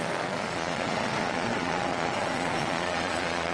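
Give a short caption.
Morbark 1200 tub grinder running, its diesel engine holding a steady low hum under a constant loud mechanical noise.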